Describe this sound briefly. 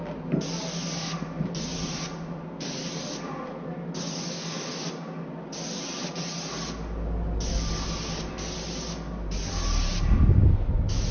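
Airless paint sprayer with a 310 fine-finish tip at about 1400 PSI spraying primer: the gun hisses in repeated short bursts, cut off in brief gaps each time the trigger is released, over a steady low hum.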